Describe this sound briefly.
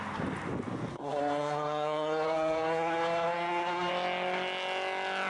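Classic cars driving past one after another on a race circuit, their engines revving and falling in pitch as each one goes by, with changes in engine note several times.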